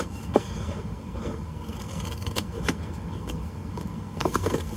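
Small scissors snipping through patterned paper in a few short, sharp snips. The loudest snip comes right at the start, and a quick run of snips follows near the end.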